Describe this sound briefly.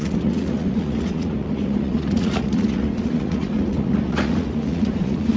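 Steady supermarket hum from cooling and ventilation, with a handful of short rustles and clicks as groceries are handled at a shopping cart.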